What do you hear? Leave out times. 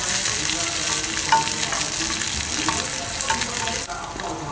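Garlic cloves and dried red chillies sizzling in hot oil in an aluminium pan on a gas burner, stirred with a wooden spatula that clicks against the pan now and then.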